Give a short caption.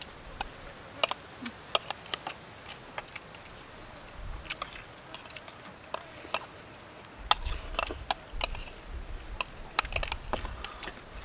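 Metal spoons clinking and scraping against ceramic plates as people eat, a string of irregular sharp clicks.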